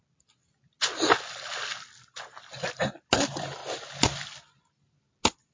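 Shovel digging into wet mud: wet scraping and sloshing noise starting about a second in, broken by three sharp knocks, the loudest just past the middle.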